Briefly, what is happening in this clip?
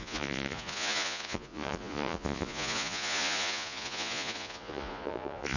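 Fireworks display: after a quiet first moment, a sudden bang.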